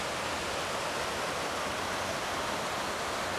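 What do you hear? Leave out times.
Steady rush of water from a 9/11 Memorial reflecting pool, its waterfalls pouring down the pool's walls in a continuous curtain.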